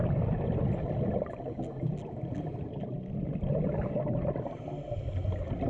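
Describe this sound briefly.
Underwater scuba breathing.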